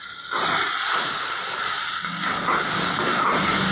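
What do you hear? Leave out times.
Tomato paste sizzling and frying in hot mustard oil in a kadai.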